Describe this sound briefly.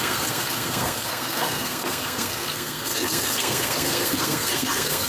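Water running from a kitchen tap into the sink, a steady rush with a few knocks of things in the sink.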